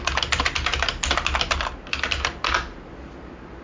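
Computer keyboard being typed quickly: a fast run of keystrokes for about two seconds, a short pause, then a few more strokes that stop near three seconds in, as a password is typed at a terminal prompt.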